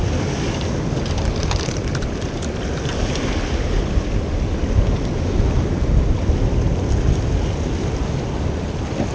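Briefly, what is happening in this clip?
Sea surf washing against rocks, with wind buffeting the microphone.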